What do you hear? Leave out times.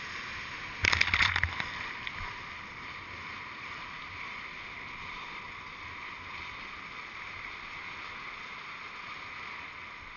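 Sea water splashing and rushing around a surf kayak, heard through a helmet-mounted GoPro HD camera's waterproof housing. Uneven thumps and slaps of water come first.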